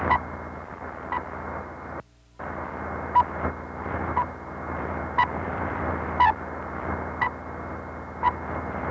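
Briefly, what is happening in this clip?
Shortwave radio tuned to the time-signal station WWV.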